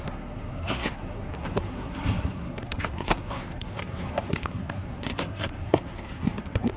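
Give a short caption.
A bicycle's cardboard parts box being opened and its parts handled: irregular scrapes, rustles and light clicks.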